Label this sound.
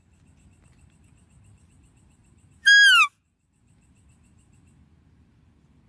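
deer call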